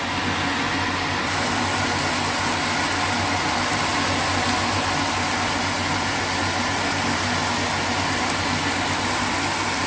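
Steady stovetop cooking noise from a wok of pork and preserved vegetable: an even hiss over a low hum, the hiss growing brighter about one and a half seconds in.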